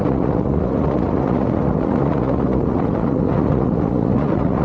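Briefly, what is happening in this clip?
Motorcycle engine running at a steady cruising speed, its even hum under heavy wind rush on the microphone.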